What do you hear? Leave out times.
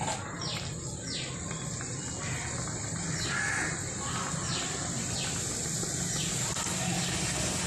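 Crows cawing in two bouts of a few calls each, over a faint steady high-pitched hiss.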